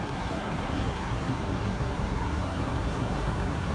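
Steady rumble of an LNER InterCity 225's Mark 4 coaches rolling past the platform as the train arrives, their wheels running on the rails.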